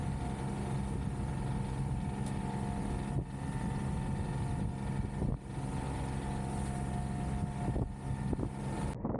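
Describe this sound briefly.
An engine running with a steady drone, with wind buffeting the microphone.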